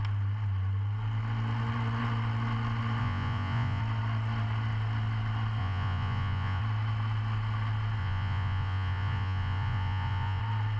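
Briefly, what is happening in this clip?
Short course off-road racing kart's engine running hard from on board, holding a steady pitch.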